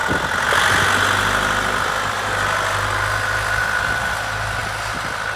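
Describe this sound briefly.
Dongfeng DF-404 compact tractor's diesel engine running steadily as the tractor moves and pushes snow with its front loader.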